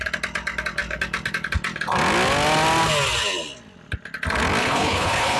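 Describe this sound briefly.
26cc Ryobi brush cutter engine test-run.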